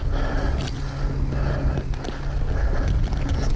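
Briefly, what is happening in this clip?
Yeti SB6 full-suspension mountain bike rolling fast down a dirt singletrack: tyres crunching over dirt and dry leaves, the bike rattling, and wind rumbling on the microphone. Sharp knocks from the bike hitting bumps come through.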